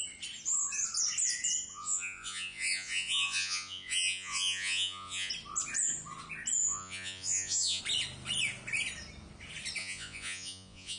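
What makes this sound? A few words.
myna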